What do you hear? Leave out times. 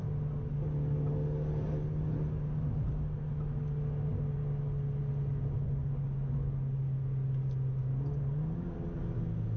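Renault Megane RS turbocharged four-cylinder with an Akrapovic exhaust, running steadily at moderate revs while driving. The engine note steps down in pitch several times, as at gear changes, and climbs gently in between.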